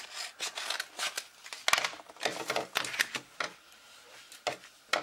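Scissors cutting through a sheet of adhesive stencil vinyl: a quick run of irregular snips and crackles of the plastic film, followed by a few sharper handling clicks near the end.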